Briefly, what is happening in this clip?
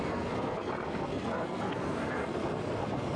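Steady rushing wind on the microphone mixed with road noise, as from a car driving along with the window open.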